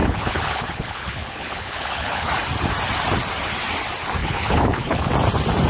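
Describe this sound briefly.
Wind buffeting the microphone over the rush and splash of water along a sailing yacht's hull as it heels and cuts through choppy sea.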